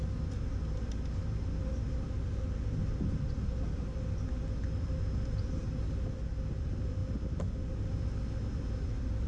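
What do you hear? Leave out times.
Wind buffeting the microphone of a kayak-mounted action camera: a steady low rumble throughout, with a few faint light clicks.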